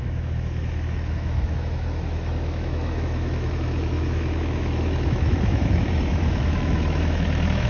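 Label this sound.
excavator engine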